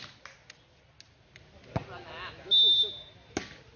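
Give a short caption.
A volleyball kicked back and forth during a foot-volleyball rally.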